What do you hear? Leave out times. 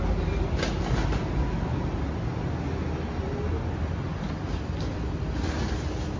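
Loud, steady low rumble of airport ground machinery heard from inside a jet bridge at an airliner's door, with a few sharp clicks and knocks scattered through it.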